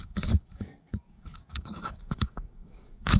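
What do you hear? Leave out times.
Hands handling packaged camera gear and its boxes: a run of irregular crackles, clicks and taps.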